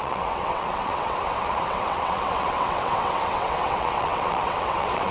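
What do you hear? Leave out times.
Electric-locomotive-hauled freight train approaching through a tunnel.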